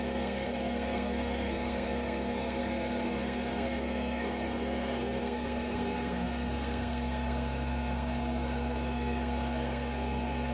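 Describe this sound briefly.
CNC milling machine spindle running steadily as a solid carbide 8 mm end mill cuts a tool-steel connecting rod, a constant machine whine.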